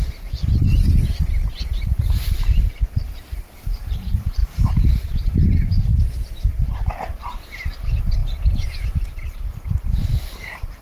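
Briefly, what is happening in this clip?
A mother dog and her puppies moving, nursing and scuffling on grass, with a few faint puppy squeaks, over an uneven low rumble that swells and fades.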